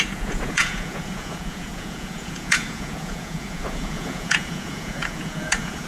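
Sharp plastic clicks from handling a toy gel-ball blaster built as an AK-47: about six separate clicks at irregular intervals, the loudest about half a second in.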